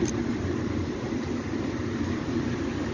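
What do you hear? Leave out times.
Passenger train coaches running on the rails, heard through an open window: steady wheel and running noise mixed with wind.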